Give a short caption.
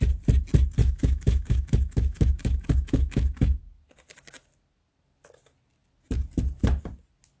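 Bissell Lift-Off Revolution Turbo upright vacuum running.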